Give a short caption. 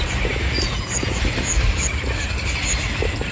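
Wetland bird-colony ambience: faint distant bird calls over a low wind rumble.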